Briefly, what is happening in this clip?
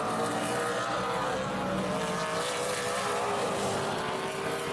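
A field of Super Late Model stock cars racing on a short oval track. Their V8 engines rise and fall in pitch as the cars accelerate off the turns and lift going into them, with several engines overlapping.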